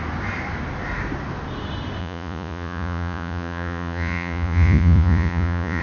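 Crows cawing in short runs of calls, about two a second, three near the start and four more later. A low rumble of wind on the microphone swells near the end and is the loudest thing.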